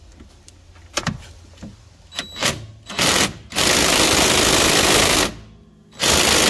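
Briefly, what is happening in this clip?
DeWalt 20V cordless 1/4-inch impact driver hammering through a socket adapter on a seized 14 mm transaxle fill plug. It fires in bursts.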